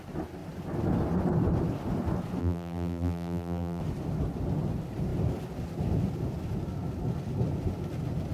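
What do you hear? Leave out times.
Two long rolls of thunder over a steady hiss of falling sleet.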